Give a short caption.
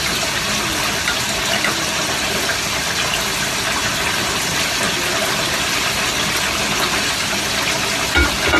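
Steady hiss of cabbage and vegetables cooking in a pot on the stove.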